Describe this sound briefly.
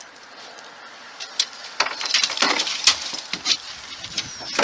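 Dogs moving about inside a Canyak Utility U Series kayak hull: claws clicking and scraping on the hull.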